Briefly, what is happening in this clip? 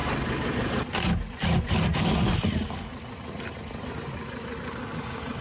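Ford Focus 1.6 petrol engine idling as it warms up, a noisy, diesel-like clatter that the owner has been told may be the valve lifters.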